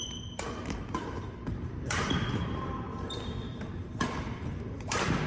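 Badminton rackets striking a shuttlecock in a rally, a handful of sharp hits a second or two apart, ringing in a large hall, with rubber-soled shoes squeaking on the wooden court floor in between.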